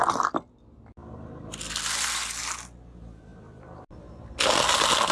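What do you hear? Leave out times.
A car tyre rolling over and crushing food and wrapped snacks, such as crispy wafer bars in plastic wrappers, on asphalt.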